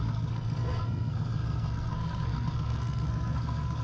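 Demolition derby car's engine running steadily at low speed through short upright exhaust pipes cut through the hood, heard from inside the cockpit, with a thin steady whine over the deep rumble.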